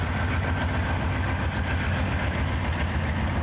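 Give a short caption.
Freight train passing close by, loud and steady: the diesel-electric locomotives' engines rumble deeply, with the clatter of covered hopper cars rolling over the rails.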